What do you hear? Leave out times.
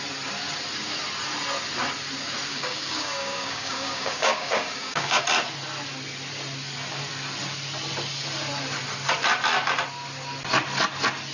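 Cordless drill driving screws through pine planks into a wooden boat frame, in several short bursts of rapid clicks, over a steady hiss and a low hum.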